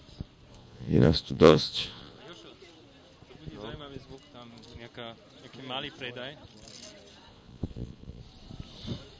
placetellers walk bratislava :: kamenne namestie - placetellers walk :: namestie snp
about 20 people on their way...
abstract:
short discussion about where to go :: so, heading to kamenne namestie, which is identified as "kamideme namestie" - "where do we go square" :: some street merchants on the way :: all the best for your health! :: sounds of the traffic light